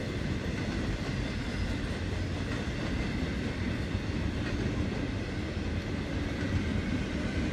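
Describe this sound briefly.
CSX intermodal freight train's container cars rolling past on the rails: a steady, unbroken rumble, heaviest in the low end, with faint steady high tones above it.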